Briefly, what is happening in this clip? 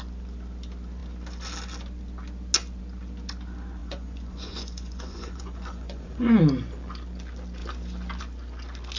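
Close-miked eating of king crab legs.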